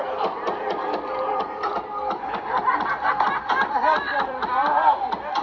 Sound effects > Human sounds and actions
birthday party recording interaction.
people, birthday